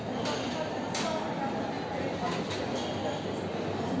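Busy buffet dining room: a babble of many voices with dishes and cutlery clinking, including one sharp clink a little over a second in.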